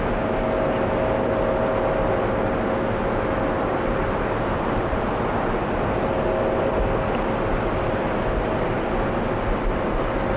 Barragem, Salto do Castro, Paradela - Paradela, Barragem, Salto do Castro
Salto do Castro com som da barragem. Aqui o Douro entra pela primeira vez em Portugal. Mapa Sonoro do Rio Douro The general soundscape with the sound of the Power Plant. Here the Douro enters the Portuguese territory for the first time. Douro River Sound Map.